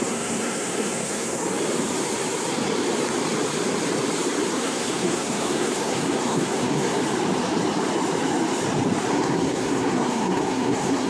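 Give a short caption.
A river in flood pouring over a weir: a steady rush of churning whitewater.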